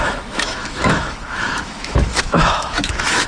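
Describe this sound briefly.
A rusty scaffold tube stuck to a fishing magnet scraping and knocking against a stone bridge parapet as it is hauled up by rope.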